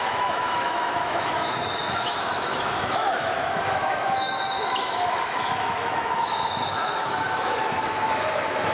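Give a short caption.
Basketball game in a large gym: a ball bouncing on the hardwood floor, short high sneaker squeaks, and voices echoing around the hall.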